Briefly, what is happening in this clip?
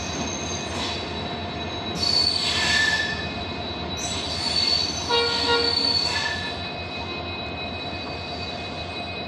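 Indian Railways LHB passenger coaches rolling along a platform, the wheels running on the rails with repeated high-pitched squeals.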